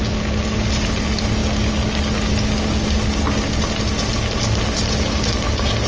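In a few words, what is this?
frying food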